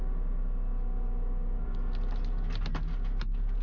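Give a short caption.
Heavy diesel land-clearing machine running steadily under load, with repeated bursts of wood cracking and snapping as brush and trees are broken up.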